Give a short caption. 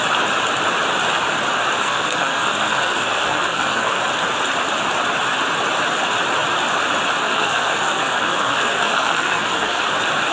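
Steady rain falling on banana leaves and a shed roof, an even hiss that holds at the same level throughout.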